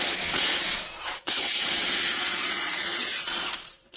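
Cordless impact wrench hammering on the 22 mm bolts that hold the lower end of a rear strut to the hub, breaking them loose. It runs in two bursts, a short one and then a longer one after a brief pause.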